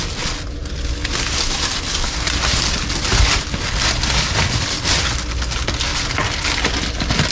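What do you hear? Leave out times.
Off-camera kitchen handling noises: a steady rustling and crinkling with scattered small clicks and knocks.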